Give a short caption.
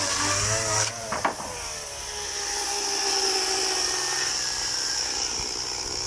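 Petrol chainsaw cutting the boards of wooden pallet crates. Its engine revs up and drops back again and again as it goes into and out of each cut.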